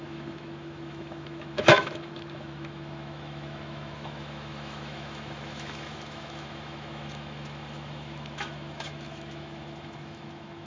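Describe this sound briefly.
Heavy construction equipment's diesel engine running at a steady speed, with a few sharp knocks or clanks over it.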